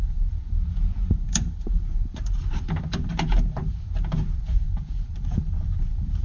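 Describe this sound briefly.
Hands handling a rubber fuel hose and its quick-disconnect fitting at the fuel pump opening: scattered light clicks, taps and rubs.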